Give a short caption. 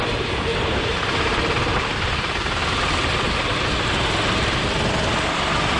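Sodi RT8 rental kart's engine running flat out through a lap, its note rising and falling with the throttle through the bends, under heavy wind buffeting on the onboard camera.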